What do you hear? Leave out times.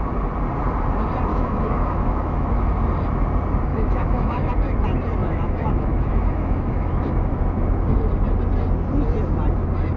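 Road and engine noise inside a moving car's cabin, picked up by a windscreen dashcam: a steady low rumble of tyres and engine at road speed.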